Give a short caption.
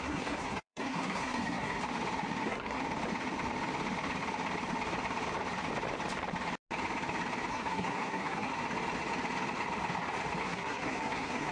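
Diesel-hauled passenger train running at speed, a loud steady noise of the wheels on the rails and the moving train, broken by three brief dropouts.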